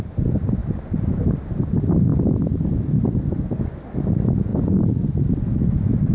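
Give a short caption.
Wind buffeting the camera microphone.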